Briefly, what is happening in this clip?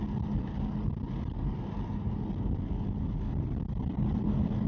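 A car heard from inside its cabin while driving on a wet road: a steady engine hum and tyre noise on wet asphalt, with wind against the body.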